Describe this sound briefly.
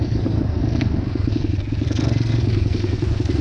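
Dirt bike engine running under way.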